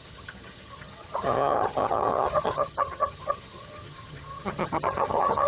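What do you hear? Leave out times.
Domestic hens clucking.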